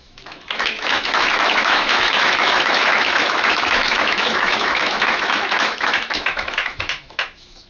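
Audience applauding, many hands clapping together. It swells about half a second in, holds steady, and dies away shortly before the end.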